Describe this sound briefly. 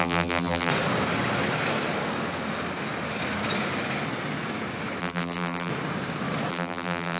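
Pool water sloshing and splashing steadily as a swimmer moves underwater through an above-ground pool.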